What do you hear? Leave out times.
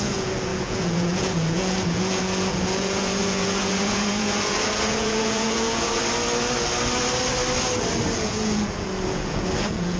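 A Pony-class dirt-track race car's engine, heard from inside the car, running hard for lap after lap.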